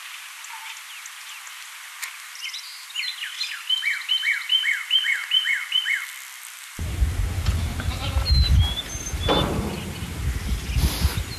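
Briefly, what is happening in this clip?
Llamas in a pen calling at close range, over wind rumble on the microphone.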